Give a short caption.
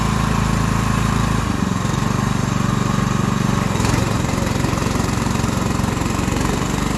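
Honda GX390 single-cylinder petrol engine running steadily, driving the hydraulics of a Krpan CV18 Mobile log splitter.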